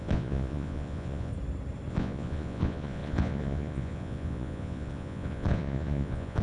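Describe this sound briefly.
Aerial firework shells bursting overhead.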